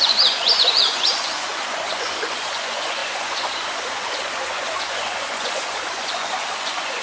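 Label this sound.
stream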